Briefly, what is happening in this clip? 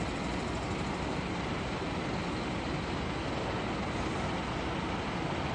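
Diesel engines of Marcopolo intercity coaches running at idle, a steady engine noise.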